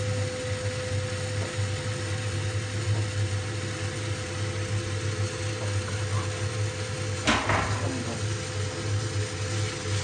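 Baxi Combi 105 HE gas combi boiler running with its newly fitted pump, a steady low hum with a faint thin whine over it, and one sharp click about seven and a half seconds in. The boiler is working normally, its pump-fault light gone.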